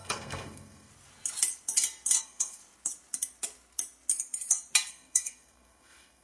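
Metal fork and utensils clinking against a metal colander and cooking pot as cooked instant noodles are tipped in and stirred: after a soft slide of noodles, a quick irregular run of sharp clinks, about four a second, that stops near the end.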